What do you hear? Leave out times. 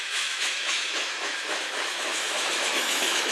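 Freight cars of a CN manifest train rolling past close by. The steel wheels clatter steadily over the rail joints (clickety-clack), loud and continuous.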